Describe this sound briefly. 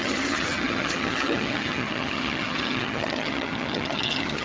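Water splashing and trickling as a hooked largemouth bass is fought at the surface and lifted out of the pond, over a steady even rush of noise.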